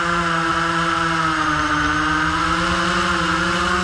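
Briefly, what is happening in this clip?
Quanum Trifecta tricopter's three brushless motors and propellers whining steadily as it flies.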